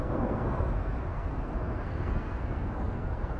Muhlenberg College Hillel, West Chew Street, Allentown, PA, USA - Albright Graveyard Interruptions
This is a recording of N Albright Street, directly in front of a graveyard. The street is typically completely silent aside from wind, passing cars and occasional crows who make sounds in trees bordering the graveyard. This particular morning there were many passing cars, crowns and wind motions interrupting the silence.